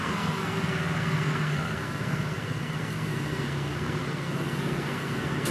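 Steady low background hum with a faint haze of noise above it, and one small click near the end.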